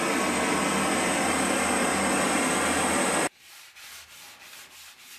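Handheld gas blowtorch burning with a loud, steady hiss as it scorches a wooden spear shaft. The hiss stops abruptly about three and a half seconds in and gives way to quieter rhythmic rubbing strokes, about three a second, as a hand rubs along the charred wooden shaft.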